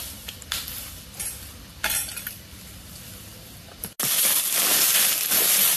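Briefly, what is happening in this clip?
A few faint clicks and clinks of small objects being handled.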